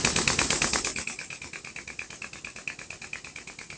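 Powered grease gun pumping grease into a mower deck spindle's grease fitting, a rapid even clatter of about eight to ten clicks a second. It drops in level about a second in and then carries on steadily.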